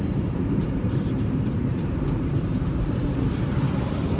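Steady road and engine rumble of a car, heard from inside the cabin while driving.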